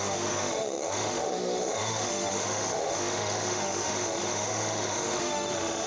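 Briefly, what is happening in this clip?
Chainsaw running and cutting into an areca palm stump and its roots, its engine pitch rising and falling again and again as it bogs in the wood and revs back up.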